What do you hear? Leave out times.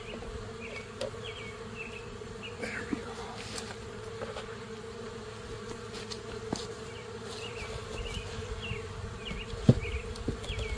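Honeybees buzzing steadily around an open hive, with a few light clicks of wooden hive parts being handled.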